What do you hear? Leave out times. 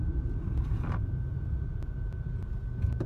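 Car engine and road noise heard from inside the cabin while driving.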